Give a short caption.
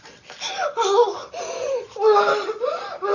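A young girl laughing and making wordless vocal sounds with a toothbrush in her mouth.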